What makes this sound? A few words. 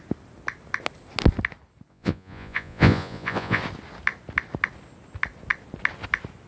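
phone typing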